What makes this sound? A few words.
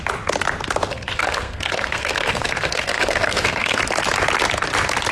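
applause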